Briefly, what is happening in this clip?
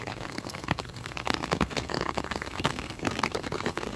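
Steady rain, with dense drops pattering close to the microphone.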